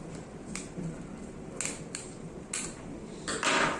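Flat-blade screwdriver tightening the screw terminal on a BNC connector: a few small metallic ticks about a second apart, then a louder scrape about three and a half seconds in.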